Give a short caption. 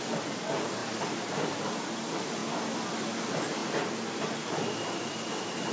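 Water gushing and spraying from a broken pipe onto a subway train, a loud, steady hiss with a faint steady hum under it.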